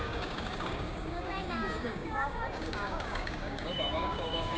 THSR Hsinchu Station, 竹北市 - Walk in the station hall
Walk in the station hall, Station information broadcast
Zhubei City, 高鐵七路6號, 7 May 2017